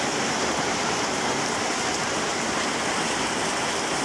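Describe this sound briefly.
Rain falling steadily on wet brick paving and garden plants, an even patter with no break.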